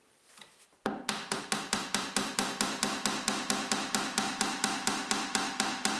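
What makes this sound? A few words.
hand saw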